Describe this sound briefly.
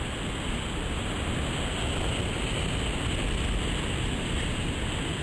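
Steady rushing noise of heavy surf and churning whitewater at a river mouth, waves breaking and washing against a rock breakwall.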